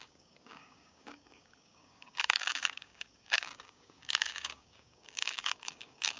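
Crunching and chewing as bites are taken from a hard taco shell filled with crispy fried fish. It is quiet at first, then comes a run of about half a dozen loud, short crunches in the second half.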